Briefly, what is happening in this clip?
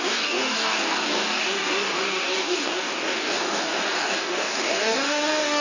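Several small two-stroke petrol engines of 1:5-scale RC Formula 1 racing cars running together, their overlapping buzzing pitch rising and falling as the cars accelerate and brake around the corners.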